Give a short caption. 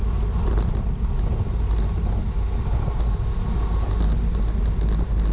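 Wind rushing over a GoPro's microphone on a bicycle ridden at racing speed, a loud, steady low rumble with tyre and road noise.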